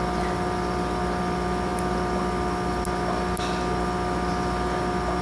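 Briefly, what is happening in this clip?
Steady hum of the fish room's aquarium air supply running the sponge filters, holding several steady tones.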